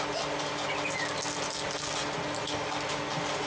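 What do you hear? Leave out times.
Foil wrapper of a chocolate biscuit crinkling as it is handled, with biting and chewing, over a faint steady hum.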